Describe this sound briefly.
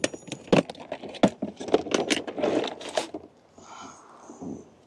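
Fishing tackle being rummaged through in a tackle box, close to the microphone.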